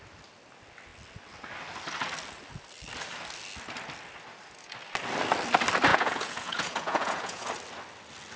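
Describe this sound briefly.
Mountain bike ridden past several times on a loose, dusty dirt trail: knobby tyres skidding and crunching through dirt and gravel.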